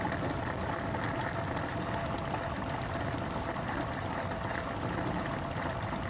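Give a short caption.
Motorcycle engines running at low speed as bikes ride slowly in a line.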